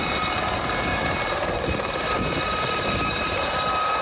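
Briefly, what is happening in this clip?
Aérospatiale SA 341F Gazelle helicopter at flight power, lifting off into a low hover: a steady turbine whine over the rotor noise.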